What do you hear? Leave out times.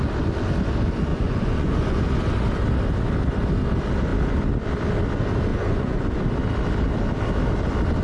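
A road vehicle on the move: steady engine, tyre and wind noise, the engine note drifting up and down a little now and then.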